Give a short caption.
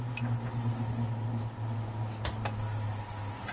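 Shop press pressing a steering stem into an aluminium triple clamp: scattered light metallic clicks and ticks at uneven intervals, over a steady low hum.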